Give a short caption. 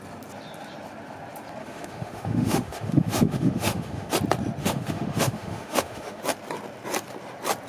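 Large kitchen knife chopping garlic cloves on a wooden cutting board.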